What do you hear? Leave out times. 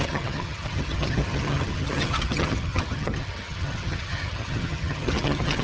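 Wind rumbling on the microphone while a Nukeproof Scout hardtail mountain bike is ridden over a rough, rooty and rocky trail, with frequent sharp clicks and knocks from the bike and tyres hitting roots and rocks.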